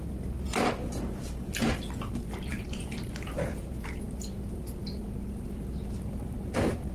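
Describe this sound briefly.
Chef's knife chopping on a plastic cutting board: sharp, irregular knocks of the blade on the board.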